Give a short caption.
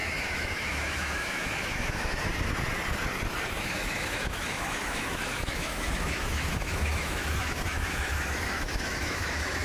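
Steam car-wash machine in use: a steady hiss of steam jetting from the spray nozzle.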